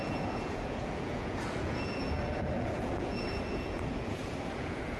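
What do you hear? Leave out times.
Steady hum and hiss of a large airport terminal hall.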